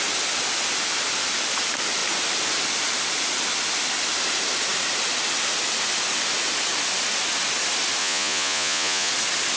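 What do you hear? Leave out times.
Waterfall water rushing and splashing, a steady hiss.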